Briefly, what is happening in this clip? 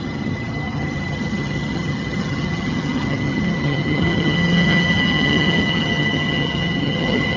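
A pair of Class 375 Electrostar electric multiple units pulling away, their traction motors whining and rising steadily in pitch as the train accelerates. Steady high tones run above the whine, and the sound grows louder as the train gathers speed.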